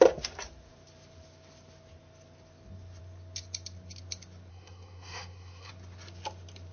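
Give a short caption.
Screws being placed and turned by hand with a screwdriver into the brush holder of an Agni electric motor: small metal clicks and scrapes.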